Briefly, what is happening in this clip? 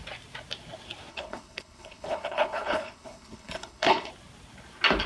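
Rustling and small clicks of a drawstring treat pouch being handled.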